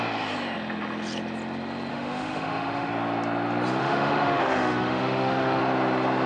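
A vehicle engine running steadily, its pitch dipping about half a second in and rising again around three and a half to four and a half seconds in as the throttle changes.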